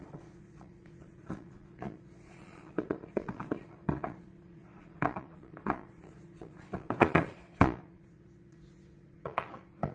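Hands handling a cardboard iPhone box while lifting its lid off: scattered taps, knocks and short scrapes, some in quick clusters, over a faint steady hum.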